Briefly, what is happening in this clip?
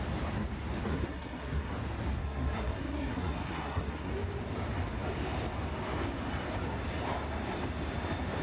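Steady rumble of a CSX ballast train's hopper cars rolling past close by, steel wheels on the rails.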